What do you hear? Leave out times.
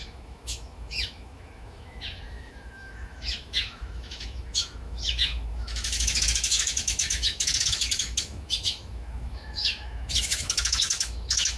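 Eurasian tree sparrows chirping at a seed feeder, in many short, high chirps.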